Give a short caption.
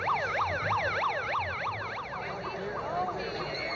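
Emergency-vehicle siren.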